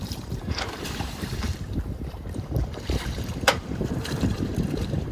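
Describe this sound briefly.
Wind buffeting the microphone on a sailboat's deck.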